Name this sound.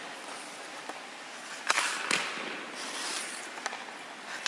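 hockey shot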